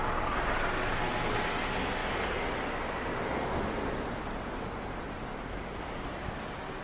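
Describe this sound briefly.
A truck driving past at low speed.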